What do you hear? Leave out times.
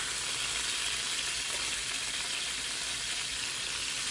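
Chicken pieces browning in hot oil in a stainless steel skillet, a steady frying sizzle, with a few faint clicks of metal tongs turning the pieces.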